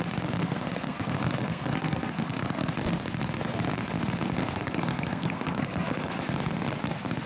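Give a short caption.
Fireworks finale: a dense, unbroken barrage of aerial shell bursts, deep booms overlapping one another with crackle between them.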